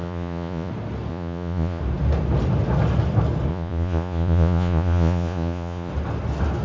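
Melbourne tram running, heard from inside the car: a steady low rumble of motors and steel wheels on the rails that grows louder about one and a half seconds in, with faint scattered clicks and rattles.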